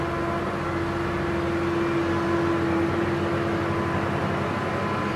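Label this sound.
drone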